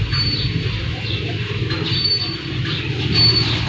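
Birds chirping: a few short, high whistled notes with quick falling chirps between them, over a steady low hum.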